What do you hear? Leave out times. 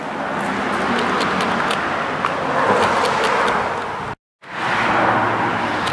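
Road traffic noise swelling and easing as vehicles pass.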